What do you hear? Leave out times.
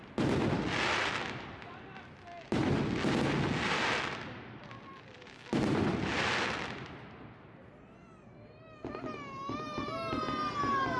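Aerial firework shells bursting overhead.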